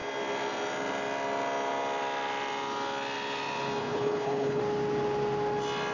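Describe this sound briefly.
Table saw running steadily while a hardwood board is fed over the blade, cutting a rabbet along its edge.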